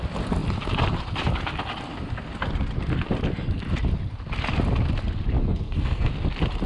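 Mountain bike riding fast down a dirt trail: wind on the microphone with a continuous low rumble, tyres crunching over dirt and dry leaves, and the bike rattling over bumps in many short knocks.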